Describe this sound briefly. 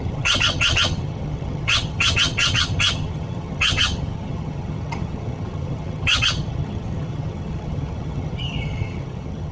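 Steller's jays calling.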